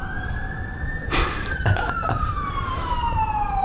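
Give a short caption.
Emergency-vehicle siren wailing.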